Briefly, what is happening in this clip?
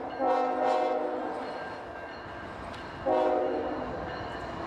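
Canadian National diesel freight locomotive sounding its multi-note air horn in four blasts as it nears a grade crossing.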